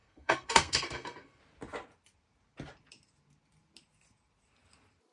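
Metal tools handled on a table: a drawing compass picked up and its legs worked, a clustered clatter about half a second in, then several single clicks.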